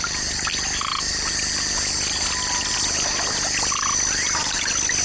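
Rainforest ambience with frogs calling: a couple of short pitched notes about a second in and again near four seconds in, over a steady high hiss.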